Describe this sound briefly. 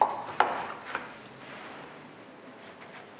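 Paintbrush scrubbing acrylic paint into canvas in quick, short back-and-forth strokes.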